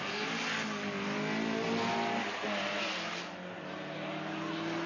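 Two drag-race cars, a Honda CRX and a Mk1 VW Golf, launching off the start line and accelerating hard down the strip. Their engine notes rise, drop briefly at a gear change a little past two seconds in, then climb again.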